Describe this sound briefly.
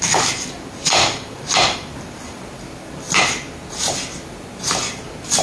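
Kitchen knife chopping a red bell pepper on a wooden cutting board.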